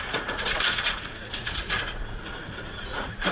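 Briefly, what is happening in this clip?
Steel rings and chain of a scallop dredge's ring bag clinking and jangling against each other as they are handled, in several irregular bursts.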